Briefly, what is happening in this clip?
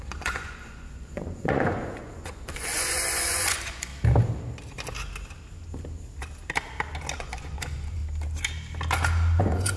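Electric drill-driver backing out the screws that hold a STIHL FS 220 brushcutter's muffler.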